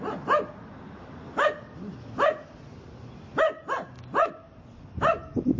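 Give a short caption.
Finnish Spitz barking at birds in a tree.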